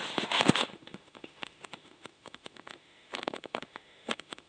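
Handling noise from a phone held in the hand: a short rustle right at the start, then scattered small clicks and taps.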